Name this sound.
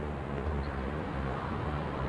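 traffic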